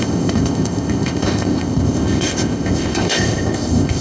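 A perforated metal spoon pressing and smoothing rice in a large pot, clinking several times against the pot in short sharp clicks, the loudest a little after three seconds in.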